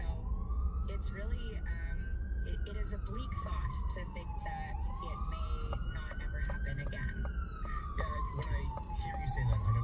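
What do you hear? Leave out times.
Ambulance siren in a slow wail.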